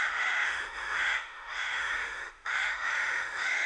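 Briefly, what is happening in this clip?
A large flock of rooks cawing at dusk, a dense chorus of overlapping harsh calls.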